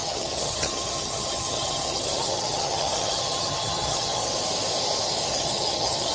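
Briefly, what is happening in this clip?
Hair dryer running steadily: an even rush of blown air with a faint steady whine, and a few brief low thuds here and there.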